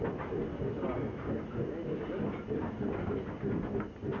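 Small heritage train rolling along the track, heard from inside its open-sided wooden carriage: a steady, rhythmic rumble and rattle of wheels and coachwork, with a few sharp clicks near the end.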